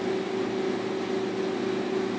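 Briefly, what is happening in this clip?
Laser cutter running while it cuts half-inch birch: a steady machine hum with a constant hiss of moving air.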